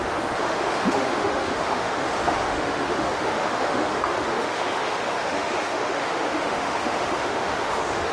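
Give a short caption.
A steady, even rushing of running water.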